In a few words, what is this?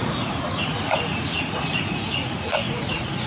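knife chopping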